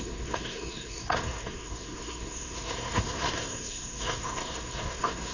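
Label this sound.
insects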